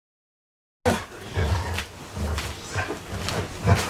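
Silence, then about a second in a dog starts growling in short, repeated bursts as it play-wrestles with a person.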